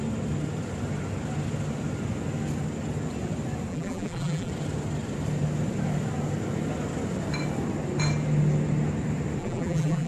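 Steady low hum of a diesel passenger train standing at the platform, swelling a little toward the end, with a short metallic clink about seven and a half seconds in.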